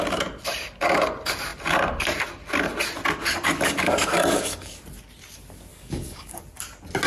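Scissors cutting through a folded sheet of paper in a series of rasping snips, about two a second, lasting about five seconds.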